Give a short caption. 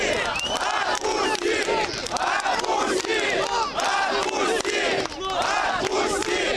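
A large crowd of protesters shouting together in a dense mass of voices.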